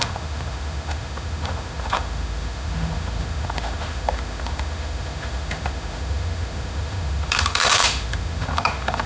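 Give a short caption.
Hard plastic clicking and clattering as a toy excavator truck is handled and its arm moved.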